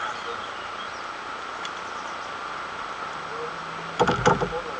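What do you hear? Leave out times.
Steady background chirring of insects.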